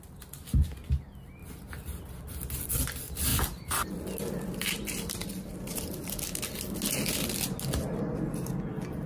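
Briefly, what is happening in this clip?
A chef's knife cutting through a yellow onion onto a wooden chopping board.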